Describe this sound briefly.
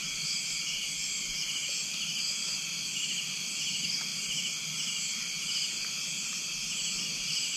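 Night insect chorus trilling steadily in several high-pitched layers.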